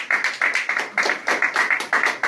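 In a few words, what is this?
clapping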